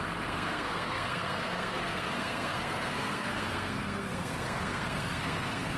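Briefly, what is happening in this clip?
Scania semi-truck diesel engines with open exhaust pipes pulling away one after another, the engine note stepping up and down as they shift through the gears.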